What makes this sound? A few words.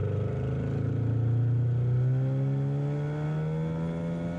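outboard motor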